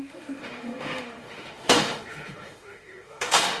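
Two loud, sudden bangs about a second and a half apart, over faint voices in the background.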